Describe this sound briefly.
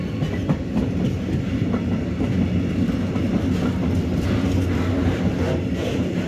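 Freight train of tank wagons passing close by, hauled by a Deutsche Bahn electric locomotive.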